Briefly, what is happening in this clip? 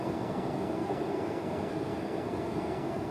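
Steady airliner cabin noise heard from a window seat: the even rush of the jet engines and airflow, unchanging throughout, as the plane descends toward landing.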